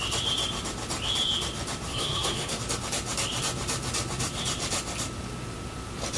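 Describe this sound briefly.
Fresh ginger root grated on a flat metal hand grater: faint, quick repeated rasping strokes.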